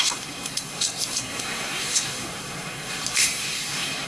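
Barber's scissors snipping hair: a scattered run of short, sharp snips at an irregular pace, the last one the loudest.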